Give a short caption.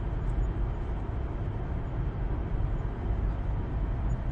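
Steady low rumble of road and engine noise inside the cabin of a Maruti Suzuki Baleno on the move.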